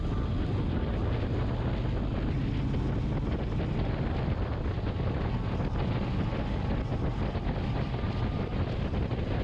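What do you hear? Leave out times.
Steady, loud wind noise buffeting the microphone of a motorcycle-mounted camera at highway speed, with engine and road rumble underneath.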